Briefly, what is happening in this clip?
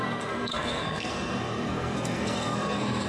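Handball game in a large sports hall: the ball thudding on the court and shoes squeaking on the floor.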